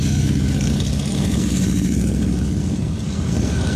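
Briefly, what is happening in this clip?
Motorcycle engines running as touring motorcycles and a trike ride slowly past in a parade, a loud, steady low rumble.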